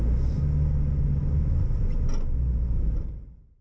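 Car interior noise while driving: a steady low engine and road rumble inside the cabin, with a steady engine hum from about half a second in for roughly a second and a half. The sound fades away to silence in the last second.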